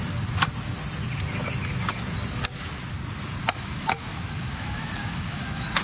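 Clamshell post-hole digger with wooden handles being jabbed into soil to dig a fence-post hole, giving about five or six sharp, irregular knocks a second or so apart.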